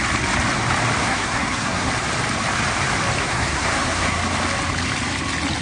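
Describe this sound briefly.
Water gushing steadily out of a bamboo pipe and splashing onto a mesh net stretched on a bamboo frame.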